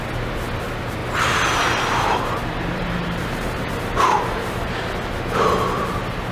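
A man breathing hard while flexing through bodybuilding poses: a long exhale about one and a half seconds in, a short sharp puff of breath a little past four seconds that is the loudest sound, and a shorter breath near the end.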